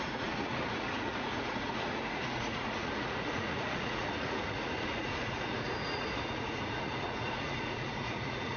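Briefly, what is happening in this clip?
Container wagons of a broad gauge freight train rolling past close by: steady wheel-on-rail noise with clicking over the rail joints and thin high wheel squeals.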